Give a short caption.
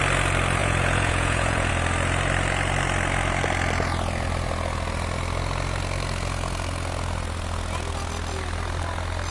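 Swaraj tractor's diesel engine running steadily under load while it pulls a disc harrow through the soil.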